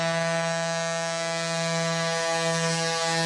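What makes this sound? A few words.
train horn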